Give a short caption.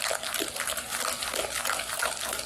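Wire whisk beating creamed butter and sugar with beaten egg in a glass bowl: a fast clatter of the wires scraping and tapping against the glass, in two long spells.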